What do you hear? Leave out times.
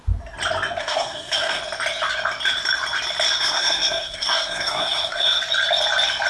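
Metal faucet aerator parts swirled in a drinking glass of vinegar, rattling and clinking against the ringing glass.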